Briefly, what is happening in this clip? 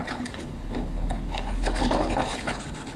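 A paper picture-book page being turned and smoothed flat by hand: faint rustling and rubbing of paper.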